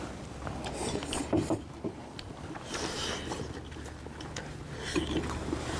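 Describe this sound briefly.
People eating at a table: slurping noodle soup and chewing, with sharp clicks of chopsticks and spoons on ceramic bowls, over a low steady rumble.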